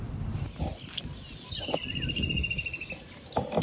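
A bird's rapid trill, one high run of quick repeated notes lasting about a second and a half and falling slightly in pitch, over a low rumble. A couple of short knocks come near the end.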